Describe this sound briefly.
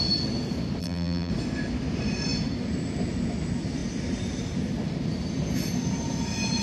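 Passenger train rolling slowly into a station over the points, with a steady low rumble and its wheels squealing in several high, shifting tones that come and go.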